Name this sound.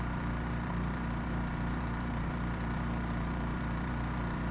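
generator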